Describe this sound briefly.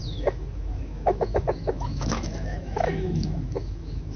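Natal spurfowl feeding at a seed feeder.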